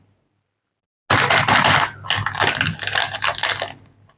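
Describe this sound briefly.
Chocolate bar wrappers, plastic and foil, being crinkled and torn open by hand: dense crackling in bursts with short pauses between them.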